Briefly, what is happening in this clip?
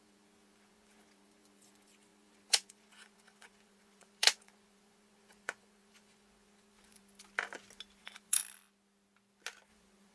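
Scattered sharp clicks and taps of a knife blade, tape and small tools being handled and set down on a workbench cutting mat.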